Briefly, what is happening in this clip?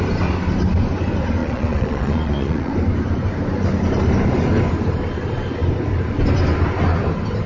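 Inside a moving city bus: a steady low engine drone mixed with road and window noise, with occasional swells as traffic passes.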